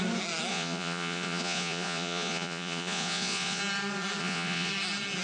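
Several vintage two-stroke motocross bikes revving hard, their engine notes rising and falling with the throttle. About halfway through, one engine holds a steadier note.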